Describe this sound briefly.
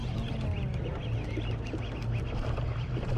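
A steady low hum from a small motor, with a few faint, short squeaky calls over it.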